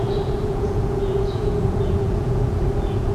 Scharnhorststraße, Berlin, Германия - 3rd Floor Living Room
Sunny morning of February 2020. 3rd Floor. Living room. Berlinale period of time.
Recorded on Zoom H5 built-in X/Y stereo microphone.
Deutschland, 22 February 2020